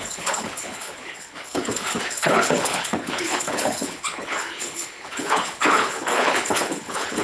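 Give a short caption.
A dog whining and yipping while racing around in a burst of zoomies, with scattered thumps throughout.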